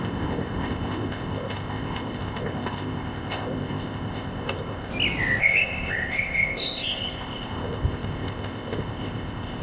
The rain ends at the end of the day, around 6PM during summer 2014, and a bird starts to sing, in a peaceful ambiance in an upper Belleville backyard in Paris. Raindrops keep falling on metal and glass. Distant chuch bell.
Paris, France